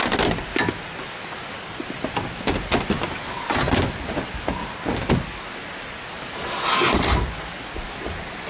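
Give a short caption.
A rigid solar panel's aluminium frame and its metal mounting brackets being handled and set onto a van's roof rails: irregular clunks, clinks and rattles.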